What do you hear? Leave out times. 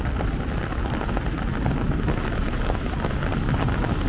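Steady rain falling, with the clicks of single drops landing close by.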